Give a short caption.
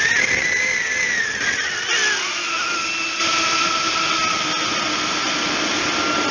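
Brushless motors and propellers of a 135 mm FPV quadcopter whining in flight, heard from on board.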